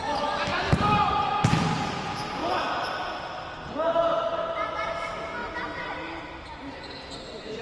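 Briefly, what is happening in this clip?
Futsal players calling and shouting to each other across an echoing indoor court.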